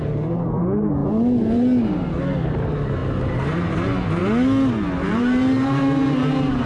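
Ski-Doo Freeride 850 two-stroke snowmobile engine revving up and down repeatedly as the sled ploughs through deep powder, then held at a steady high rev near the end.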